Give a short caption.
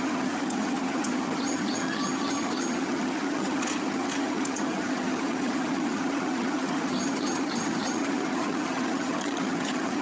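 Computer mouse being used: several short runs of fast scroll-wheel ticks and scattered button clicks, over a steady low hum from the recording setup.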